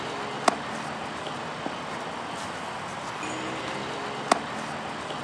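Two sharp smacks of a baseball, about four seconds apart, over a steady background hiss.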